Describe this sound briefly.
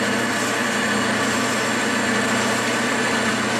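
Metal lathe running under power, its motor and spindle gearing humming steadily, while a single-point tool cuts an internal thread in a chuck backing plate.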